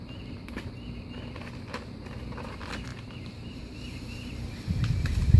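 Soft rustles and light clicks as the vinyl decal's paper sheet is handled with a craft knife in hand, over a faint high chirping that comes and goes. About four and a half seconds in, a louder low rumble sets in for about a second.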